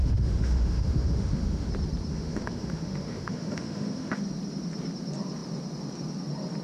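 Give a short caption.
Insects trilling steadily in a high pitch from the woodland, with light footsteps on a paved path.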